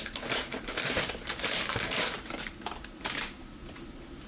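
Plastic snack wrappers and packages crinkling and rustling as they are rummaged through in a cardboard box, in quick irregular clicks and crackles that are busiest in the first couple of seconds and sparser after.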